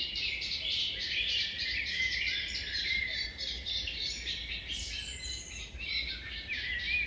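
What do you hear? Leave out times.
Forest songbirds singing over each other in a steady dawn-chorus-like stream of chirps, trills and short whistled phrases, some calls sliding up or down in pitch.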